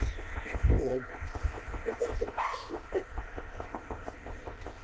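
Chickens clucking, a run of short quickly repeated notes, with one louder call a little past the middle.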